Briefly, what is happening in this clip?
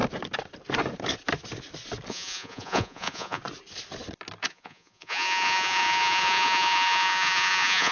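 A radial blower fan whirring steadily.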